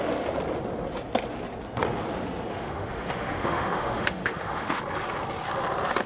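Skateboard wheels rolling on pavement, broken by several sharp clacks of the board popping and landing.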